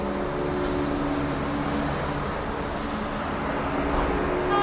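City street traffic noise with steady engine hum from passing vehicles, and a brief car horn toot about four and a half seconds in.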